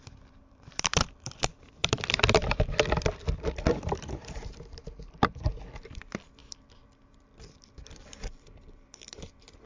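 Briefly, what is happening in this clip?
An old laptop keyboard being pulled apart by hand: its thin plastic membrane sheets crinkle and tear, with scattered clicks and snaps of plastic parts.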